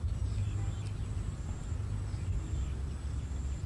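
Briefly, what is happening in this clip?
Outdoor field ambience: an uneven low rumble, scattered short bird chirps and a steady high insect whine.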